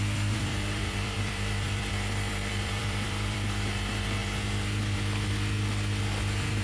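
Yamaha Bear Tracker 250 quad's single-cylinder four-stroke engine idling steadily, running on its freshly rebuilt carburettor.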